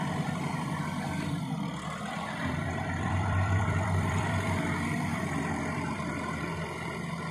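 Tractor diesel engine running at high revs while its front loader lifts a bucket of soil, louder for a couple of seconds about three seconds in.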